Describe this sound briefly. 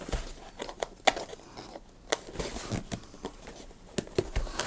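Cardboard packaging handled by hand: box flaps folding, cardboard rustling and scraping, and a foam insert being pulled out, with scattered light clicks and knocks.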